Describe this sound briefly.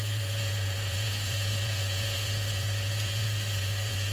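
New Holland tractor's engine and Shelbourne reach-arm flail mower running steadily while the flail head cuts grass on a ditch bank.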